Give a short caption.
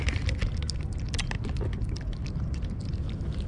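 Cats crunching dry food: a steady run of small sharp crunches over a low rumble.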